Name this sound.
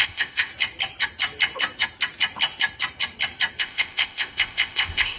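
ticking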